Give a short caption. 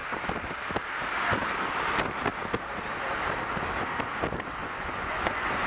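Gusty wind buffeting the camcorder microphone, a continuous rushing noise broken by many irregular thumps.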